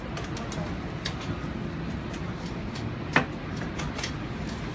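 Steady low rumble of an idling city bus, with scattered light clicks and one sharp knock about three and a half seconds in as a manual wheelchair rolls aboard over the ramp.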